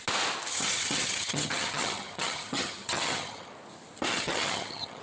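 Aerial fireworks going off in quick succession: about ten sharp bangs, each trailing off into a hiss, then a quieter stretch after the last pair near the end.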